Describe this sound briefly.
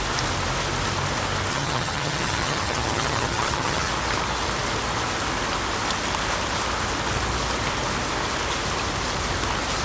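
Steady heavy rain falling, an even hiss of rain on the ground and surfaces.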